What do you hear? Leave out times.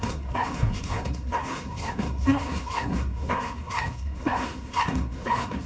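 Elliptical trainer in use.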